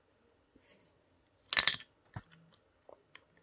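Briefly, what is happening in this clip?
Wooden and plastic toy train track pieces and supports being handled and set down.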